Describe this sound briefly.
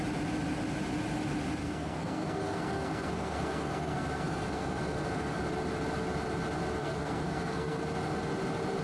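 Boeing 777-200's Rolls-Royce Trent jet engines heard from inside the cabin.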